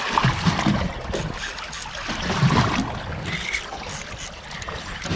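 Water slapping and lapping against the hull of a small open fishing boat, with uneven gusts of wind on the microphone and scattered light knocks.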